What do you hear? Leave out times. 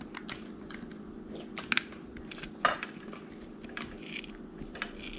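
Small screwdriver working the screws of a Penn spinning reel: light scattered ticks and scrapes of metal on the reel body.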